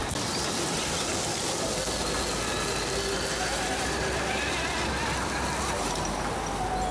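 Traxxas TRX-4 RC crawler trucks driving over dry leaves and dirt: a faint wavering whine from their electric motors and gears over a steady hiss of crunching leaves and outdoor air. There are two sharp clicks right at the start.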